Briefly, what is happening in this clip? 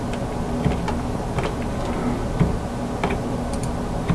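Irregular clicks of a computer mouse and keyboard as the Shift key is held and the mouse button clicked, over a faint steady hum.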